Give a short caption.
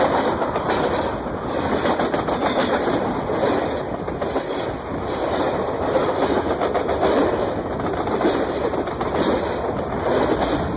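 A train rolling directly over a camera lying on the track, a loud continuous rumble with a rapid, regular clatter of wheels passing overhead.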